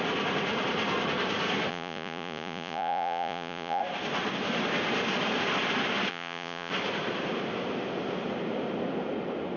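LNER A4 Pacific steam locomotive and its coaches rolling past with steady rail noise and wheel clatter, fading near the end as the train runs into a tunnel. About two and a half seconds in, the A4's chime whistle gives one blast of under a second, then a short second toot.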